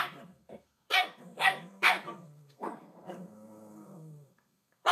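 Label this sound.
dog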